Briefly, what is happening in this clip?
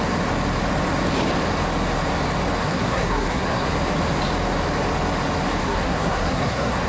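Diesel train engine idling steadily.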